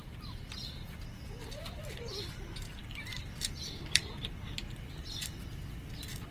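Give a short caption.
Cats and kittens crunching dry kibble from a paper plate: irregular sharp crunches and clicks.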